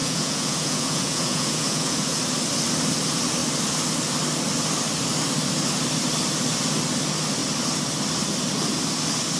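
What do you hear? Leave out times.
Diesel engines of heavy quarry machinery, a wheeled forklift loader and an excavator, running steadily: an even engine hum with a strong hiss over it, unchanged throughout.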